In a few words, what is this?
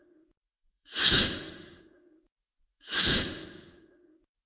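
breath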